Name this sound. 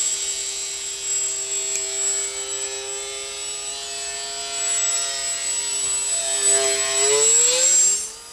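RC plane motor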